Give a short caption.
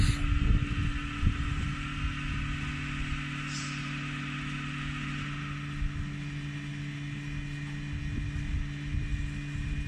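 Steady electric machine hum from a 100 L vacuum dual planetary mixer during a vacuum test, with the tank holding about −0.08 MPa of vacuum.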